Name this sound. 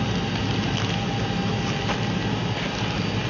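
machinery hum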